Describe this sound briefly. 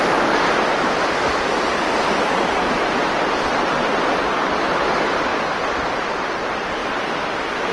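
A steady, even hiss, with no pitch, rhythm or separate events.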